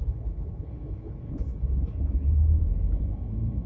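Low, steady rumble of a vehicle on the move, heard from inside the cabin, swelling louder for a while past the middle, with a faint click a little before halfway.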